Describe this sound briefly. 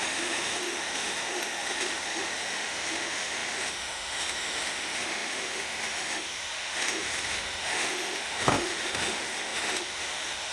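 Cordless motorized dental float grinding down a horse's teeth.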